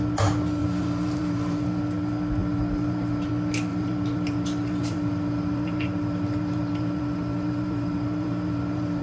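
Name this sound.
knocks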